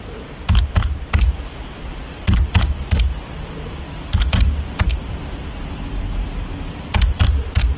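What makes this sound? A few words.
calculator keys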